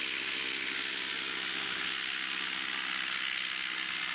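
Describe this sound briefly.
Paramotor trike's engine and caged propeller running at takeoff power: a steady, unchanging engine note with a strong hiss above it. A holed exhaust pipe leaves it short of power.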